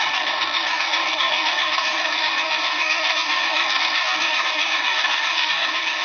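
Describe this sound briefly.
Small geared motor of a Neptune Apex AFS automatic fish feeder running steadily as it turns the food drum, a gear whine that wavers quickly and evenly. The feeder is working again on a feed cycle.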